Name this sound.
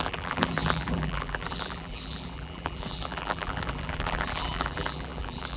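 wind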